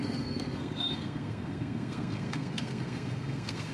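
Cleaver chopping roast pork on a wooden chopping block: several sharp knocks, most of them in the second half, over a steady low rumble of street noise. A brief high-pitched squeal sounds in the first second or so.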